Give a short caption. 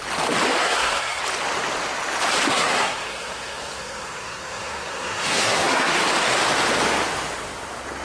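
Small waves breaking and washing up a sandy beach, with about ten surges in all.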